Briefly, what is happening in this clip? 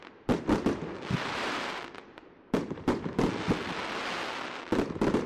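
Fireworks display: a string of loud launches and bursts, each trailing off into crackle.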